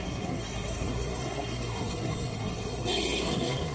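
A vehicle engine running steadily in low rumble, with one short car horn toot about three seconds in.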